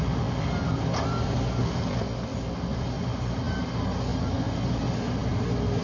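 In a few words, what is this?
excavator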